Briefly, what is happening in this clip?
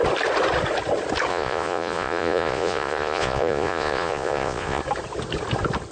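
Sea water sloshing and splashing against the side of a small wooden outrigger boat, an uneven rushing wash with a few faint knocks.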